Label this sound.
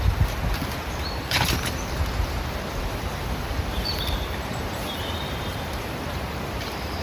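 forest ambience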